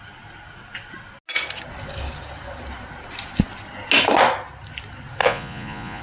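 Metal potato masher mashing boiled potato in a ceramic bowl, knocking against the bowl: a few sharp clinks, the loudest a pair about two-thirds of the way through, over a faint low hum.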